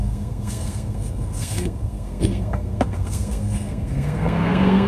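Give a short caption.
A motor vehicle passing by.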